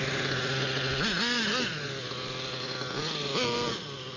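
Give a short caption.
Thunder Tiger EK4 S2 nitro RC monster truck's Pro 70BX glow engine revving up and easing off over and over as the truck is driven, its pitch rising and falling with each blip of throttle.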